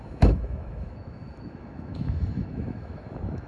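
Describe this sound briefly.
A car door.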